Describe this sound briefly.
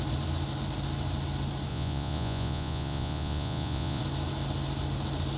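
Steady hum of an aquarium air pump, with a constant hiss of air bubbling up through the tank water.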